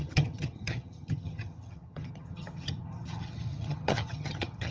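A deck of tarot cards shuffled by hand: cards flicking and tapping against each other, with a couple of sharper taps in the first second and a half and a lull in the middle before the clicking picks up again.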